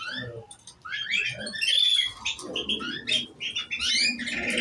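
Caged canaries chirping and calling in short high notes, with a rapid trill near the end.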